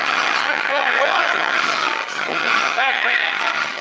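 Many voices of spectators and players calling out and chattering at once, overlapping, during an indoor youth soccer game.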